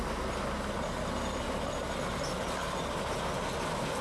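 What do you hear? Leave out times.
Komatsu D65P bulldozer's diesel engine running steadily while working.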